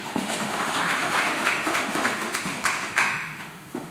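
Footsteps on a stage floor with rustling and light irregular knocks and taps.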